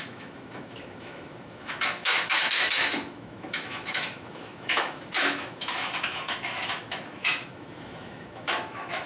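Metallic clicks, clinks and clatters of hands fitting bolts and hardware to a lathe's metal chip tray, with a quick run of clicks about one and a half seconds in and the sharpest clack near the middle.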